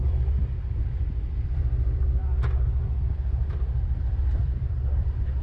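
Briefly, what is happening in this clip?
Engine of a large offshore fishing boat running steadily under way, a continuous low drone with a steady hum, together with the rush of its wake.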